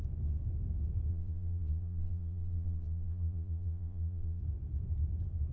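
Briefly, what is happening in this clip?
Steady low rumble of a truck driving slowly, heard from inside the cab.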